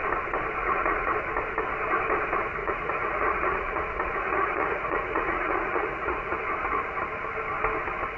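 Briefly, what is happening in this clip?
Greatest Raphael Beyblade Burst top spinning on a bare palm.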